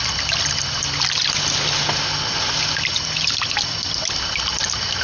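A hand dipping and scooping in shallow, muddy ditch water: irregular small splashes, drips and trickles.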